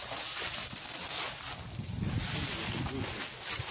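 Footsteps crunching and rustling through dry grass and brittle brush, several irregular steps.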